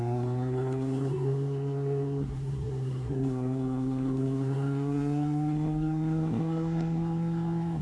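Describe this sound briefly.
Toyota Soarer's turbocharged 2JZ straight-six engine running under way at moderate revs, its pitch falling and climbing gradually with the throttle.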